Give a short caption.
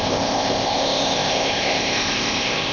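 JNR KiHa 47 diesel railcar pulling away under power.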